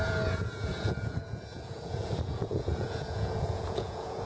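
Radio-controlled model airplane's motor running at a steady, high whine as the plane flies, with wind rumbling on the microphone. A single sharp click comes about three and a half seconds in.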